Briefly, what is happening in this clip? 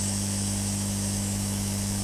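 Hot-air rework station blowing on an engine ECU board to melt the solder under an EEPROM chip.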